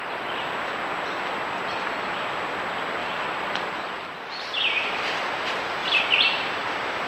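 Steady outdoor hiss, with a bird giving short high calls three times in the second half.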